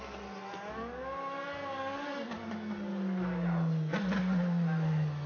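BMW M4 DTM race car's V8 engine at speed on the track. Its note rises briefly, then the revs fall steadily over the last three seconds, with a sharp crack a little past the four-second mark.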